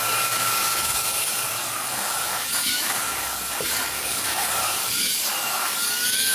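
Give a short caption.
Cordless handheld vacuum cleaner switched on to clean up acrylic cutting debris: its motor whine rises in two steps to a steady high pitch, with a few brief jumps in pitch.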